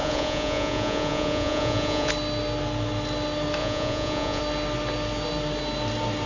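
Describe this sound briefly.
Steady hum of a running machine in a workshop, with a fixed low tone and a constant rush like an extractor or blower.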